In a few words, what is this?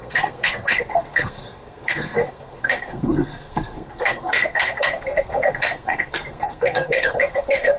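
whisk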